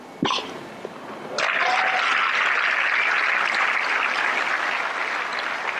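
A single sharp crack of a tennis ball struck by a racket, then crowd applause that starts about one and a half seconds in and slowly fades.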